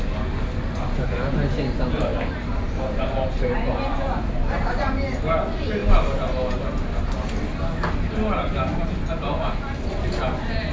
Linsen S. Rd., Taipei City - In the restaurant
In the restaurant
Binaural recordings